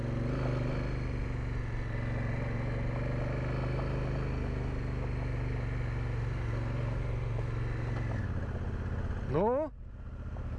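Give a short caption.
Honda CRF1000 Africa Twin's parallel-twin engine running steadily under way on a gravel road.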